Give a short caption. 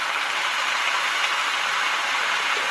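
Steady hissing sizzle from a pan cooking on a portable gas burner, with a few faint ticks.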